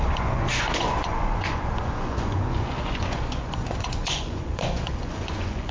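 Automatic folding travel umbrella being handled: the canopy fabric rustles and its shaft and catch mechanism give several sharp clicks. The loudest click comes about four seconds in.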